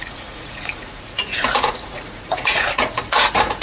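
Water poured from a steel tumbler into a pan of thick curry masala, faintly, then a metal spatula stirring it in, scraping and clinking irregularly against the metal pan from about one and a half seconds in.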